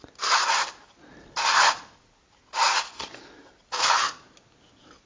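Hand-turned abrasive grinding cup scraping against a velomobile's drum-brake shoes while the brake is held lightly on, four rasping turns about a second apart. It is grinding the brake shoe linings clean and flat to improve braking.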